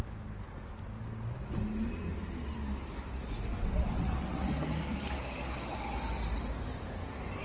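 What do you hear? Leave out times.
Road traffic: cars passing.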